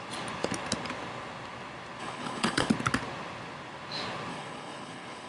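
Keystrokes on a computer keyboard typing a short phrase. A few scattered key clicks come in the first second, then a quick run of about six louder clicks near the middle.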